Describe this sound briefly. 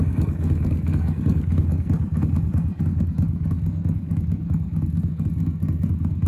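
Benda BD300 Chinchilla's 298 cc water-cooled V-twin idling steadily through a modified exhaust.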